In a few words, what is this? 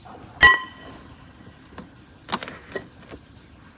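glass and sugar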